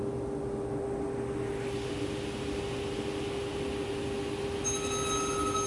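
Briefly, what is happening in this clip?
Martin T60C sliding table saw running at speed with a steady hum.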